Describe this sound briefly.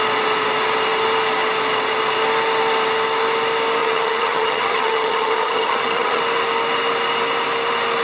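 Princess House Vida Sana blender motor grinding coffee beans with cinnamon on its smoothie setting.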